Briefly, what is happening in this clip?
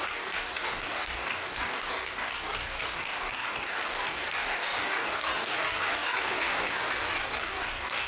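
Large crowd applauding, many hands clapping in a steady, sustained ovation.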